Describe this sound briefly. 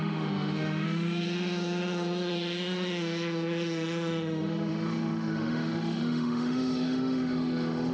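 Racing car engines at high revs, several running at once, their pitch rising and falling as the cars accelerate and lift around the ice track.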